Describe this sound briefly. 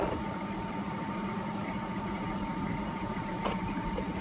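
Light clicks and taps of drawing tools handled on paper and desk.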